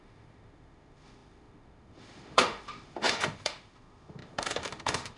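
Corded desk telephone being handled: a sharp knock about two seconds in as the handset is lifted, then two quick clusters of clicks as its keypad buttons are pressed.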